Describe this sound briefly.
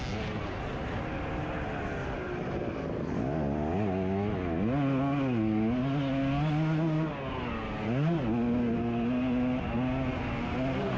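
Motocross bike engine running hard under the rider, its pitch rising and falling again and again as the throttle is opened and closed through the track.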